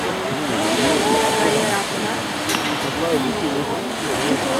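Indistinct voices of people talking at a distance, over a steady hiss of wind and surf.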